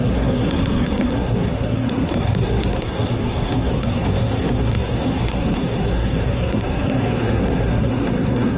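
Cebuchon (rolled pork belly) spit-roasting over hot charcoal, sizzling steadily with many small sharp crackles and pops from its fat-glazed skin and the coals.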